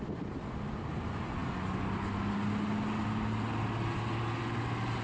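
Farm tractor's diesel engine running steadily under load as it pushes a boat, a steady hum that grows stronger about one and a half seconds in.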